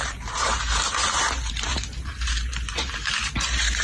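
Plastic packaging being torn open and crinkled by hand, an irregular run of crackles and rustles as a small parcel is unwrapped.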